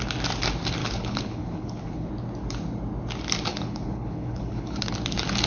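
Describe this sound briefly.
Clear plastic packaging bag crinkling in irregular bursts as it is handled and turned over, with a steady low hum underneath.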